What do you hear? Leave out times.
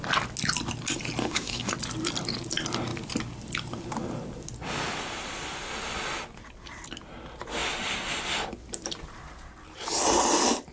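Close-miked chewing of soft steamed dumplings, a dense run of small mouth clicks and smacks.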